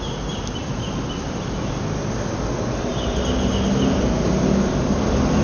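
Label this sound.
cricket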